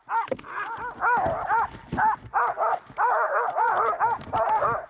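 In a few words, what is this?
sled dog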